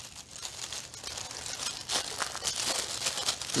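Shiny metallic wrapping paper crinkling and rustling as hands squeeze and pull at it to get it open, a continuous run of small irregular crackles.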